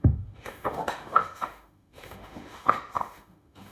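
Pages of a hardcover picture book being turned by hand: a soft thump just after the start, then two bursts of short paper rustles and flaps, about a second in and about three seconds in.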